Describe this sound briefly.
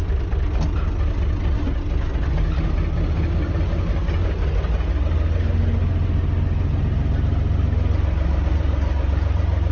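UTB Universal 445 DT tractor's diesel engine running under way, heard from inside the cab.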